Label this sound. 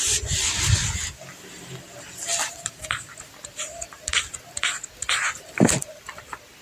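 knock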